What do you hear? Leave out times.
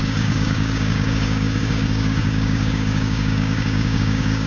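Engine of a single-seat ultralight helicopter idling steadily.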